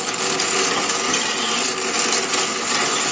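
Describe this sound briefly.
Super 8 film projector running.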